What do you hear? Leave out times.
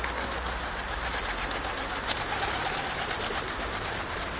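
Tame domestic pigeons close by.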